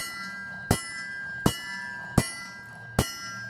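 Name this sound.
pistol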